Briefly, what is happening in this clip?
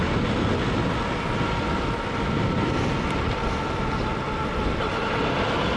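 Motorcycle riding at a steady road speed: the engine's even hum with wind rushing over the microphone.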